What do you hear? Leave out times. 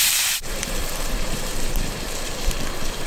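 Broccoli and cauliflower sizzling in a frying pan over a campfire.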